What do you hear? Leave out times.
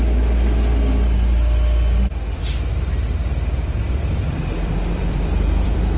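Flatbed tow truck's engine running steadily while a stripped car body is winched up onto its tilted bed.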